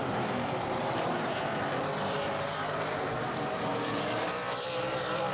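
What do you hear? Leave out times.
Super late model race cars' V8 engines running on the track at racing speed, a continuous roar whose pitch rises and falls again and again as the cars go through the turns and down the straights.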